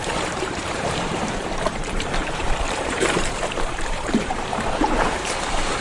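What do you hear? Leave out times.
Calm waves lapping.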